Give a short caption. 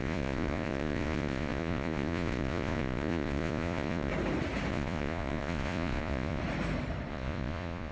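New York City Subway 7 train running past on the steel elevated structure overhead.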